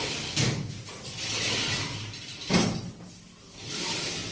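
Glass sliding doors of a UPVC kitchen cupboard sliding along their track, pushed back and forth in three runs, with a sharp knock a little under three seconds in.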